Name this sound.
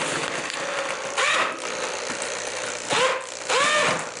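hammer drill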